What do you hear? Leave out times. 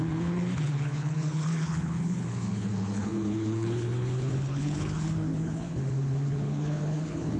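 GT3 race car engines at racing speed, the pitch climbing and dropping over and over as the cars change gear, brake and accelerate through a corner.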